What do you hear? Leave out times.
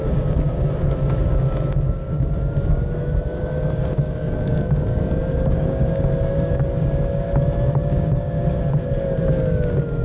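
Motor whine of a small ground-level vehicle carrying the camera, its pitch rising and falling with speed over a steady low rumble of wheels rolling on concrete.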